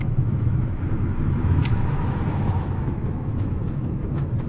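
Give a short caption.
Open cars of a miniature train rolling along the track: a steady low rumble of wheels on rail.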